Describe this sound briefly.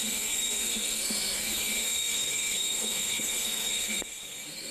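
Small toy helicopter's electric motors and rotors whining steadily as it hovers.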